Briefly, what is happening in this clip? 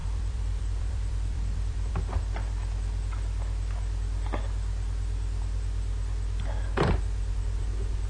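Steady low electrical hum, with a few short knocks.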